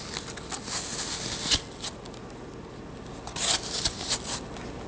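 Metal spoon scraping out the inside of an apple: a run of short scrapes, a lull of about a second and a half in the middle, then more scraping.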